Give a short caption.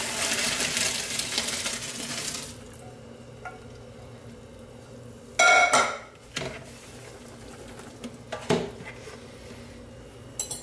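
Boiling pasta water poured out of a cooking pot into a plastic colander.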